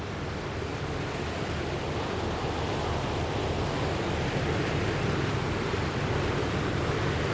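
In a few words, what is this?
rushing water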